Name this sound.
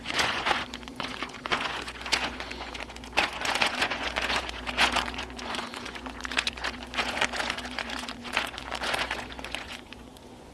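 packaging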